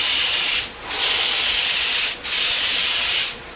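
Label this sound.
spray gun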